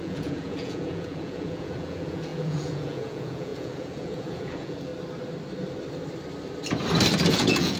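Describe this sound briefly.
Cabin noise of a ZiU-682 trolleybus: a steady hum with rattles and occasional knocks from the body and doors.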